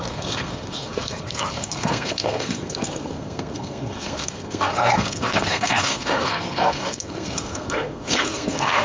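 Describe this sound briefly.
Dogs at rough play, giving short whining and grunting sounds, mixed with scratchy scuffs as the Boxer digs and rolls in the sand.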